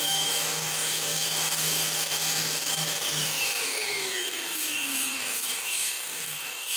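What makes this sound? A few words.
angle grinder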